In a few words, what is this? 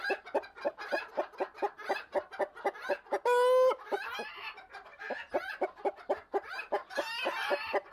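chicken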